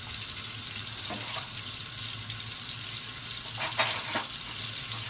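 Whole spices (cinnamon, peppercorns, cardamom and cloves) sizzling in hot butter in an aluminium pressure cooker, a steady hiss, with a brief sharper sound about three and a half seconds in.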